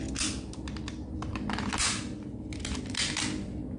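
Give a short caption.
Spring airsoft Glock 18 replica being handled and cocked: a string of sharp clicks and snaps as the slide is pulled back and let go.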